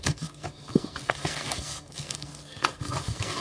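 A knife cutting the packing tape on a cardboard shipping box and the flaps being pulled open: scattered sharp knocks and clicks of handled cardboard, with a stretch of scraping in the middle.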